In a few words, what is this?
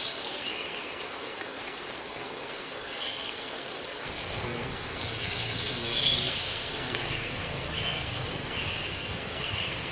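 birds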